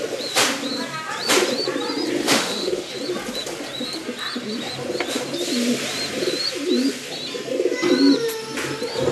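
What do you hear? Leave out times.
Many domestic pigeons cooing together in their loft: a steady mass of low, overlapping coos.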